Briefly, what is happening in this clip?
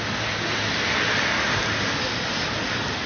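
Traffic on a wet, slushy street.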